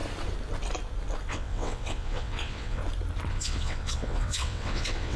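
Close-miked chewing of food, with crisp crunching bites at irregular intervals over a steady low hum.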